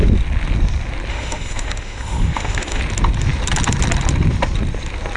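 Wind buffeting the microphone of a camera riding along a bumpy dirt track, with low rumbling and scattered rattling clicks, and a thicker burst of rattles about four seconds in.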